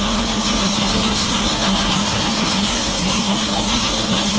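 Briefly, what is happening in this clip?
Home-built dough mixer running with an empty bowl: its half-horsepower electric motor drives the kneading blade through a V-belt and pulleys, making a steady hum with a low tone.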